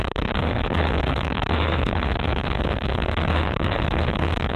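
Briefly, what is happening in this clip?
Pontoon boat's motor running steadily while the boat is underway: a steady low hum under an even rushing noise.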